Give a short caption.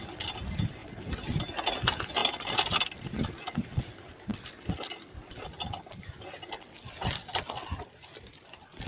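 A bicycle being ridden over rough ground: irregular rattling, clicks and knocks from the bike, with rubbing noise on the microphone.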